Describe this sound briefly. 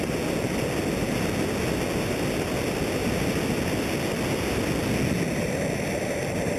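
Comet FK12 biplane in flight: its engine and propeller running, heard under heavy wind rushing over a wing-mounted microphone, as one steady drone.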